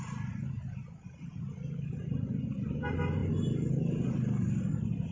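Motorcycles and cars driving past at close range, engines running and getting louder, with a short horn toot about two and a half seconds in.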